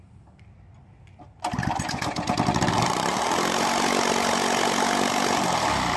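3.5 hp Briggs & Stratton single-cylinder small engine starting about one and a half seconds in and running loud and fast for about five seconds, then dying down near the end as dirt is thrown into its intake.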